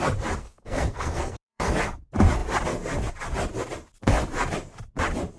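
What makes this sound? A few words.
pen writing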